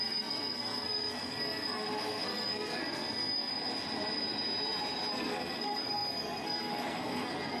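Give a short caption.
Intermodal freight train of double-stack container cars rolling past at steady speed with a continuous rumble of wheels on rail. Steel wheels squeal over it with thin, high, steady tones that fade in and out.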